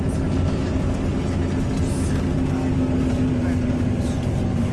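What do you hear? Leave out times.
Volvo B9TL double-decker bus's six-cylinder diesel engine running under way, heard from inside on the upper deck, its note rising and falling as the bus speeds up and eases off. A few sharp knocks from the bus body come through.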